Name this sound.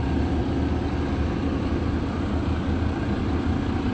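bus engine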